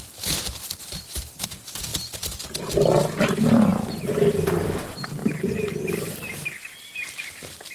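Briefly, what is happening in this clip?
Lions growling while feeding on a giraffe carcass.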